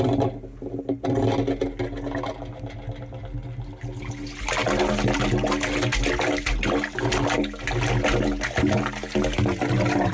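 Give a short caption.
A machine hums steadily with a fast pulsing.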